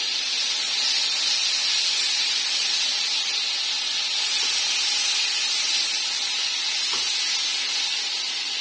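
Onions and ginger-garlic paste sizzling steadily in hot oil in a cooking pot as they are sautéed to cook off the paste's raw smell, with one light tap about seven seconds in.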